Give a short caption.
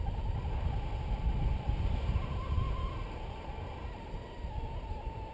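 Wind rushing over the microphone in flight. Over it, a paragliding variometer gives one continuous tone that drifts slowly up and down in pitch as it tracks the rise and sink of the air.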